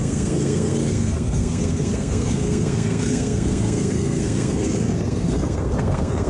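Motorbike engine running at a steady pace while riding along, with no change in speed.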